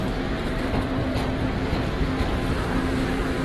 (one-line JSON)
{"title": "嘉義火車站, Taiwan - Walking at the train station", "date": "2018-02-17 08:12:00", "description": "Walking at the train station, From the station lobby to the station platform, The train arrived\nBinaural recordings, Sony PCM D100+ Soundman OKM II", "latitude": "23.48", "longitude": "120.44", "altitude": "35", "timezone": "Asia/Taipei"}